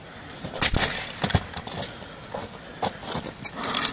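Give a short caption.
Several sharp knocks and cracks.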